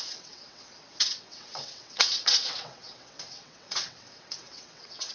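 Birds chirping in short, sharp calls, about six scattered through, over a steady high drone of insects.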